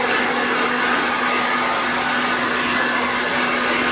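Handheld hair dryer running steadily: an even rush of blown air over a constant low hum.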